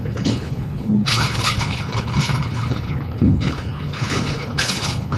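A kitten brushing against the camera microphone: several short rustling scrapes and a thump over a steady low hum.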